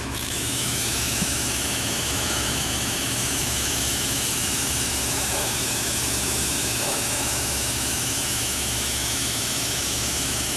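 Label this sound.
pressure washer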